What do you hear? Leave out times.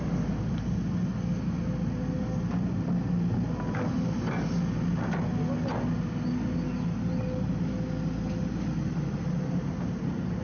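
Kobelco SK200 hydraulic excavator's diesel engine running steadily under working load.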